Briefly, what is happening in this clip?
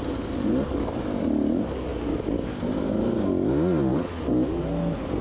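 Dirt bike engine revving up and down in repeated quick blips as the bike picks its way up a rocky boulder climb.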